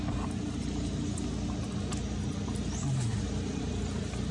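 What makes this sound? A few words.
outdoor ambience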